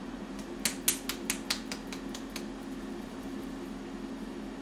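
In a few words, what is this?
salt shaker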